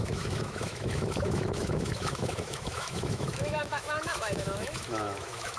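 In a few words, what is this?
wind and water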